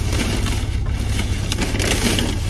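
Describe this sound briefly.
People eating fast food in a car: chewing.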